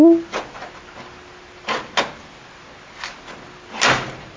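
The last moment of a cat's meow, then a few light clicks and a louder metal knock about four seconds in as the removable coin mechanism is handled and seated back into the cigarette vending machine.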